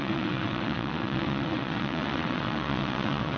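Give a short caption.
Fendt 1050 Vario and Fendt 939 Vario tractors working in tandem under heavy load on a deep plough, a loud steady diesel engine drone.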